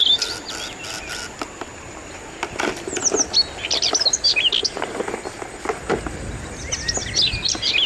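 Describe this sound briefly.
Small birds chirping and twittering in repeated bursts of quick high notes, with short quiet gaps between the bursts.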